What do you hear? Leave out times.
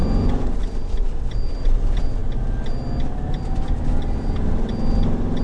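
Motorhome engine and road noise heard from inside the cab as it drives into a roundabout.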